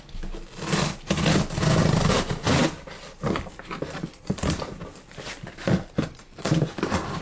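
A cardboard shipping box being cut and ripped open: irregular scraping and tearing strokes along the packing tape, cardboard rustling, and a few sharp clicks near the end.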